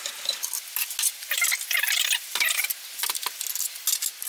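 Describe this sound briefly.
Screw clamps and quick-release clamps being taken off a glued wooden cabinet door and set down one after another.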